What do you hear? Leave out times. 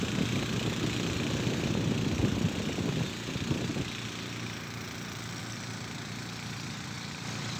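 Small motorboat's engine running steadily.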